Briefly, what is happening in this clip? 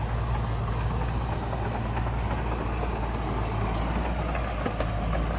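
Heavy diesel earthmoving machinery running steadily, with a low engine note that holds throughout and no sudden events.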